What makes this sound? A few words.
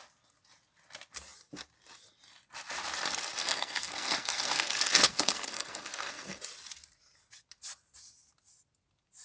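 plastic and paper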